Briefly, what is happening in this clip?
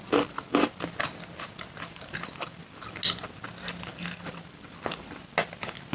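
A person eating close to the microphone: quiet, irregular crunching and chewing as raw carrot and grilled chicken are bitten and chewed.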